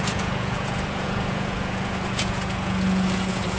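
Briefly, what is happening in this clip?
Petrol rotary push mower running steadily while being pushed over brick pavers, with a few sharp ticks of grit and debris striking the blade deck.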